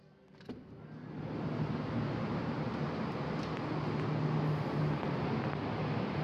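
A door's lever handle and latch click a few times, then a loud, steady machine hum with a rushing noise rises over about a second and holds.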